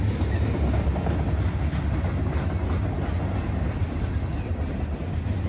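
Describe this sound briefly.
Freight train cars rolling past, mostly covered hoppers and autoracks: a steady, loud rumble of steel wheels on the rails.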